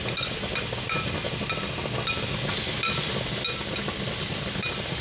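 A spoon clinking sharply against a dish about ten times at uneven intervals as sauce is spooned onto the fish, each clink ringing briefly. Under it runs a steady sizzle from rice boiling and zucchini cooking on the stove.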